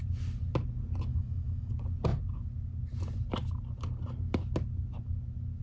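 Small sharp plastic clicks and taps as a jointed action figure is handled, posed and set down on a diorama base; the loudest click comes about two seconds in.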